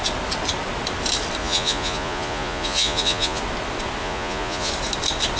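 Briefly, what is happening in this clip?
Kitchen knife cutting through crisp daikon radish leaf stems and trimming the radish's crown: a string of short, sharp, irregular snicks.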